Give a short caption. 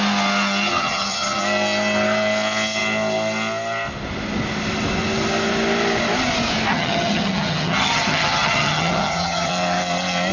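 Toyota Yaris Cup rally cars driven hard on a tarmac stage, one after another. The engine pitch climbs through the gears and drops sharply under braking into corners.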